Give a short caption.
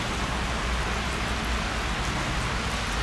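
Steady hiss of rain falling, with a faint low hum that drifts in pitch underneath.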